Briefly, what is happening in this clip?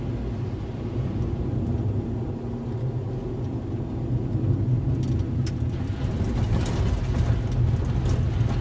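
Car engine running and tyre noise heard from inside the cabin while driving slowly, a steady low hum.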